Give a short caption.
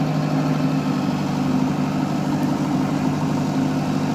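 JCB backhoe loader's diesel engine running at a steady speed while the rear backhoe digs a trench.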